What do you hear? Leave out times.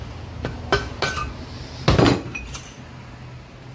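A mallet knocking on the housing of a Ford 6.0 Powerstroke's Garrett VGT turbo to work its parts apart, with metallic clinks of loose turbo parts. It gives about seven sharp, irregular knocks.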